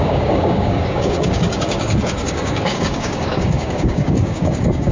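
Inside a moving passenger train: the steady rumble of the running train, with a fast run of sharp metallic rattling from about a second in until near the end.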